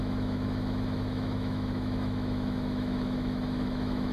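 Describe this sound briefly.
Cirrus SR22's 310-horsepower six-cylinder piston engine and propeller drone steadily as heard inside the cockpit in flight, with an even rush of airflow.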